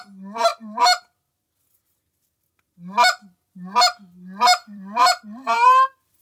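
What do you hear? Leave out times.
Canada goose honks.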